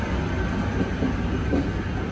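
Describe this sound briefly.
Snälltåget passenger coaches rolling slowly past.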